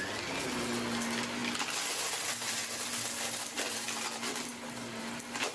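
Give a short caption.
Shark upright vacuum cleaner running over carpet: a steady motor hum under constant crackling and rattling as grit and small debris are crunched and sucked up.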